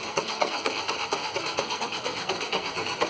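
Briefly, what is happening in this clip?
A plastic shaker bottle of whey protein and water shaken hard by hand.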